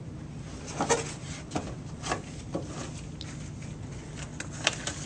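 Light rustling and a scattered series of short clicks from hands handling small plastic medical supplies, over a faint steady room hum.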